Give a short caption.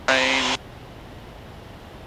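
Aircraft headset radio and intercom audio cutting in and out.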